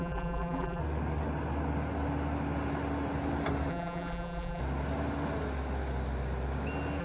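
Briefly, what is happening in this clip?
Kubota SVL90-2 compact track loader's 92 hp Kubota V3800 diesel running at working revs, its note sagging briefly under load a couple of times as it digs and pushes dirt.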